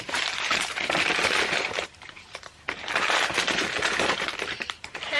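Tissue paper crinkling and rustling as it is stuffed into a paper gift bag, in two spells of about two seconds each with a short pause between.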